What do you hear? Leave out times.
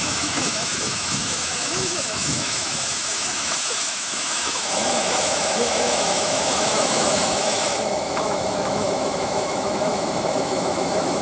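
Severn Lamb 0-6-2 narrow-gauge steam locomotive hissing steam as it starts away.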